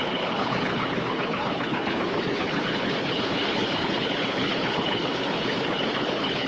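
Steady mechanical running noise, like an engine or machine running without a break, with a thin steady high whine over it.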